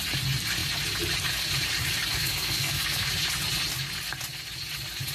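Stone pestle (ulekan) grinding and scraping chillies and garlic against a stone mortar (cobek) for sambal bawang: a continuous scraping and crushing with a few small clicks.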